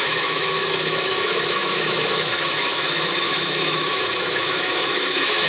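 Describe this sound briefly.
Hand-held drill turning a 35 mm diamond core bit, grinding a hole through a washbasin's deck.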